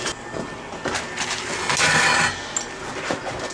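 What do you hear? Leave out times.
Broken masonry chunks clinking and scraping against a concrete block as it is lifted and carried.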